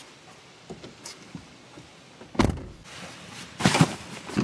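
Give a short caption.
Packing and handling noises.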